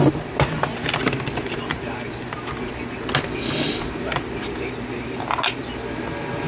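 Small metal lock parts clicking as they are handled and set down on a wooden pin tray. About four sharp clicks with lighter ticks between them.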